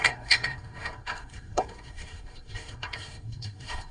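New oxygen sensor being screwed by hand into the threaded bung of a steel exhaust pipe: a run of irregular light metallic clinks and scrapes, with a short ring on some of them.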